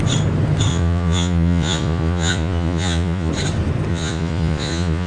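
A quick-change hydraulic coupler being screwed by hand onto the port of a 12-ton hydraulic cylinder: soft rubbing of metal threads. Under it runs a steady low hum, and a short high chirp repeats about twice a second.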